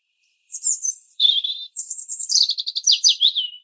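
A songbird singing one phrase, starting about half a second in: high chirps, a brief lower note, then a quick run of notes falling in pitch to a final slur.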